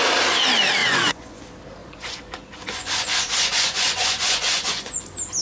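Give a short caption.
Bosch mitre saw making two cuts through a thin wooden strip: each time the motor whines up to speed, the blade cuts and the motor winds down.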